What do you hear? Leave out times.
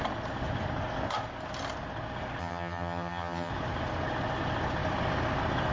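Semi truck's diesel engine idling steadily.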